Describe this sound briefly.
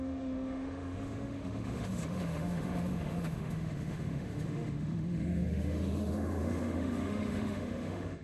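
Comp safari off-road race cars being driven hard past on a dirt course, engines revving up and down through the gears.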